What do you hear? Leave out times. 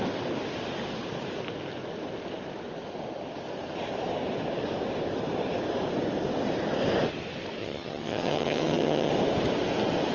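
Sea surf breaking and washing up a beach, a rushing noise that swells and ebbs with each wave.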